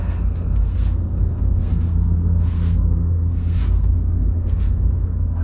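Steady low rumble with a few faint rustles and clicks.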